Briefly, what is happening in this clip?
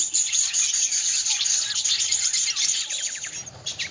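A group of budgerigars chattering.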